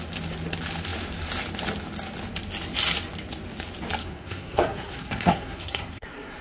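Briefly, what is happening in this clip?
Plastic film wrapper of a seaweed-wrapped rice ball crinkling and crackling as it is peeled open by hand.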